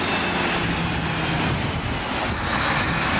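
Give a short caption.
Diesel engine of a multi-axle Terex-Demag all-terrain mobile crane running as it drives and manoeuvres, its revs falling and rising. In the latter part a reversing alarm beeps steadily over the engine.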